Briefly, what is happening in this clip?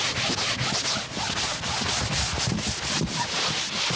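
Hand scrubbing on a car's surfaces during detailing: repeated rough rubbing strokes with short pauses between them.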